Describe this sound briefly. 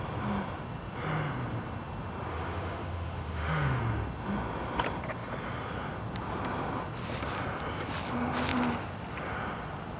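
Night-time outdoor ambience: insects trilling steadily at a high pitch, with a few faint, short, low falling sounds and a couple of soft clicks.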